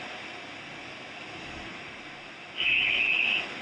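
Steady hiss of an open air-to-ground radio channel, with a short crackling burst of radio static lasting under a second about three seconds in.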